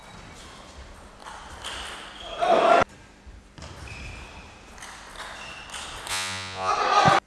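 Table tennis rally: a celluloid ball knocking off paddles and the table in a large hall. Twice a swell of shouting and cheering rises as a point is won, and each is cut off abruptly, once about three seconds in and once near the end.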